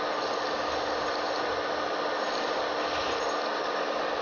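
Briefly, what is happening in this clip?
A 1:15 scale RC suction truck's vacuum fan running steadily with a constant hum and hiss, sucking soil up through its suction pipe.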